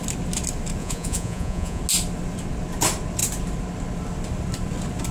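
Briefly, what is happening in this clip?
Light handling clicks and taps of a table tennis blade and a rubber sheet being handled on a cutting mat.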